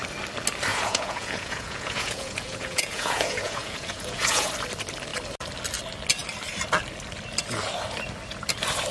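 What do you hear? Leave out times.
Metal spatula stirring a thick, lumpy chicken curry in a steel kadai.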